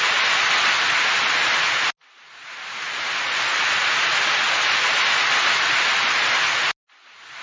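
Steady hissing noise like static that cuts off abruptly twice and fades back in over a second or so each time: a looped noise track.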